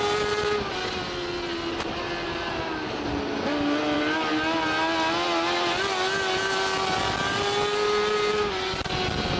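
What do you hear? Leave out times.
Mod Lite dirt-track race car's engine heard from inside the cockpit at racing speed.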